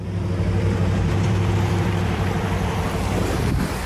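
Engine of a van driving up close, a steady low hum that fades near the end as it pulls up and stops.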